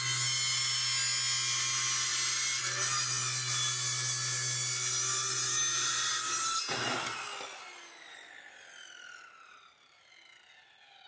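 Corded circular saw running and cutting through a wooden board. About six and a half seconds in, the cut ends and the motor cuts off, and the blade spins down with falling whines that fade away.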